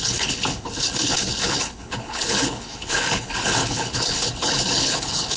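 Used lump charcoal scraping and clinking irregularly as it is gathered by hand into a steel Vortex cone sitting on the charcoal grate.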